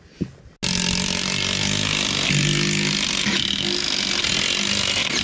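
DeWalt cordless impact wrench running on a truck wheel's lug nuts. It starts abruptly about half a second in, and its pitch steps up and down as it works.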